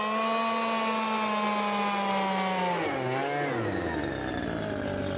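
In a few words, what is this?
leaf blower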